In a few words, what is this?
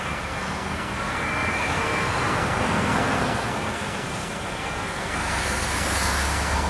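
freight train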